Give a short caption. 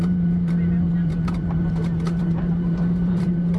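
Airliner jet engines running at low taxi power, heard inside the cabin: a steady rumble with a few held humming tones.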